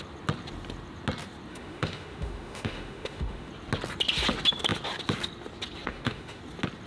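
Basketball dribbled on a hard outdoor court: bounces come roughly one every three-quarters of a second, with a quicker flurry of bounces about halfway through. The flurry carries a couple of short high squeaks.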